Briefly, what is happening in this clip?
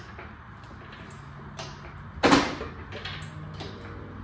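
Knocks and clatter of metal shop work.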